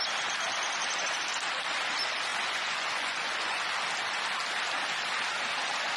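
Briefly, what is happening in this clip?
Steady rain falling: an even hiss, with faint ticks of single drops here and there.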